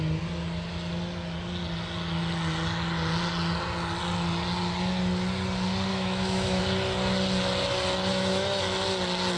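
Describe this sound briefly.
Diesel pickup truck engine at full throttle, pulling a weight-transfer sled.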